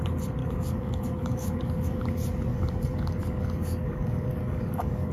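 A cat licking an emptied ceramic bowl clean of wet food: a run of small, irregular wet clicks of tongue against the bowl, over a steady low hum.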